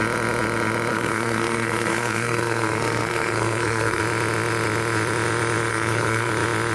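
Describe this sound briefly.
Traxxas TRX 2.5 two-stroke nitro engine in a T-Maxx RC truck, idling steadily.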